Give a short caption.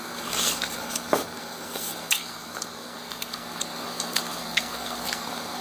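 Two people eating deep-fried chicharong bulaklak (crisp pork mesentery) and lettuce into lapel microphones: crunching and chewing with wet mouth sounds, broken by many scattered sharp crunches.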